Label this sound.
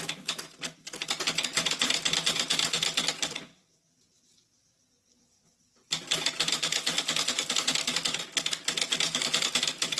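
sewing machine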